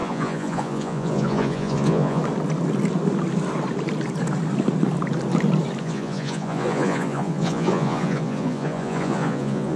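Kayak paddles dipping and splashing in calm river water on an Intex K2 Challenger inflatable kayak, with many small drips and splashes from the blades. Near the end, a sudden loud rumble of wind on the microphone.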